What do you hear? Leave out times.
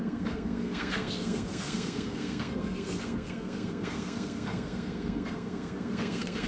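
Steady low machine hum, with a few light knocks and scrapes as the wooden spindle is handled and fitted between the lathe centers.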